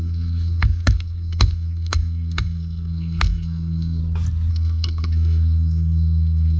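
A knife being batoned through thin sticks of wood on a log chopping block: about nine sharp wooden knocks, irregularly spaced, as a chunk of wood strikes the spine of the blade to split kindling. A steady low drone runs underneath.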